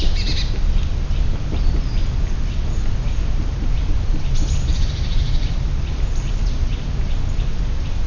Soundscapes > Nature
Autumn Forest Ambiance in the Odenwald
This field-recording was made in the Odenwald, near the village of Hesselbach. Various birdsong can be heard, as well as the sound of a woodpecker at work. The sound of pines falling from the trees can be made out, as well as the wind. A plane passes overhead. The recording was made on 12 October 2025 at 13:12 using a Zoom H5.